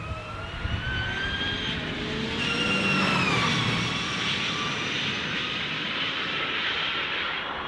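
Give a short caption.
Ford SuperVan 4's electric motors whining at speed. A high whine climbs in pitch as it accelerates.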